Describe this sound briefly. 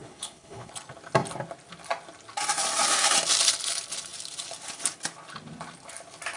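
Close-miked eating sounds: chewing with many short wet clicks of lips and mouth, as puri and curry are eaten by hand.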